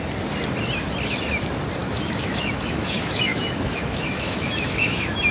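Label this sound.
birds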